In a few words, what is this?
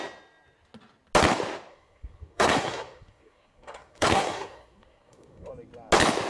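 pistol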